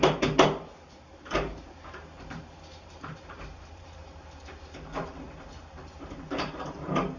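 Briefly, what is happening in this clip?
Irregular metallic clicks and knocks in clusters from a steel handle lock being fitted to a door handle.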